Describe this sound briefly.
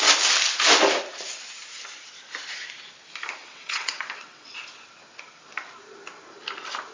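Plastic packaging bag and paper instruction leaflets rustling and crinkling as they are handled and unpacked, in irregular bursts with quiet gaps.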